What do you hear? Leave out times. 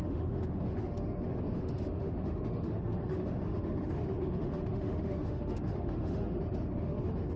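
Steady, loud cabin noise of a jet airliner climbing after takeoff: engine drone and rushing air, with a deep hum and a steady mid-pitched tone underneath.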